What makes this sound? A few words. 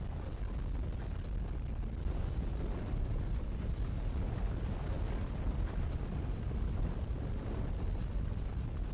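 earthquake rumble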